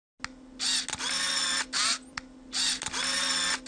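Camera lens autofocus motor running after autofocus is triggered from the phone app. It gives sharp clicks and short bursts of high whirring, in two similar cycles about two seconds apart, as the lens drives its focus.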